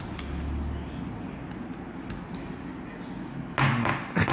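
Trading card being handled into a plastic sleeve and hard case: soft plastic clicks and rustles over a low room hum, then a sudden louder burst of handling noise near the end.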